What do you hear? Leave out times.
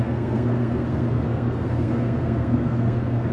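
Schindler hydraulic elevator travelling up: the steady hum of its hydraulic pump and motor, heard from inside the car.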